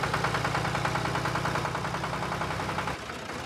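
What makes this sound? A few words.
tractor engine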